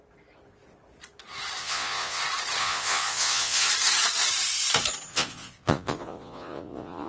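A small handheld toy whirring and rattling loudly for about three seconds, then a few sharp clicks.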